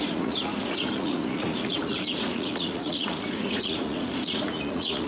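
A small bird chirping repeatedly, short high chirps about two or three a second, over a steady low hum.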